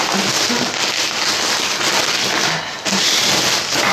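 Plastic mailing bag crinkling and rustling as it is handled, in several uneven bursts, the loudest a little over three seconds in, with a short sharp crackle just before the end.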